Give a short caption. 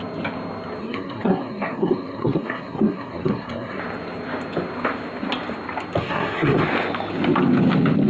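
Flat-coated retriever eating soft food from a glass bowl on the floor: irregular licking and chewing, with the bowl clicking and knocking now and then.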